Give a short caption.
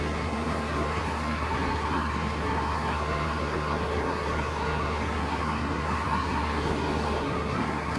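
Swaraj tractor's diesel engine running steadily, heard from the driver's seat as the tractor is driven along a field.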